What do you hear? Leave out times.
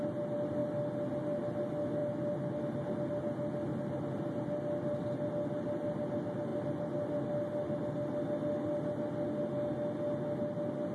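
Steady cabin noise of an Embraer Phenom 100 twin-turbofan jet in flight: rushing airflow and engine drone, with one steady tone over the rush.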